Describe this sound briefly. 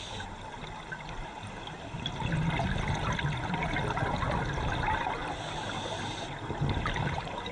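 Underwater sound picked up through a camera housing: a scuba diver's regulator breathing.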